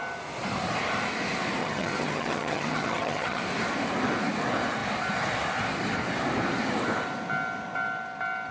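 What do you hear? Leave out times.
Electric train passing a level crossing.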